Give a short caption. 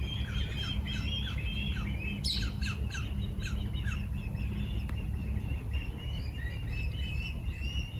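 Outdoor birdsong.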